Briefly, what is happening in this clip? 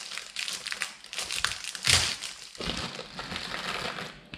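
Packaging crinkling and plain biscuits being crushed, with many small cracks and rustles.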